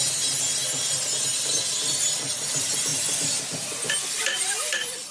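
Metal lathe running, spinning a steel shaft on a large screw rotor: a steady hum with a hiss above it. About three and a half seconds in it turns quieter and uneven, with two sharp clicks.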